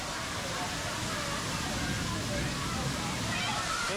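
Steady rushing and splashing of water from a waterfall pouring into a lazy river, with faint voices near the end.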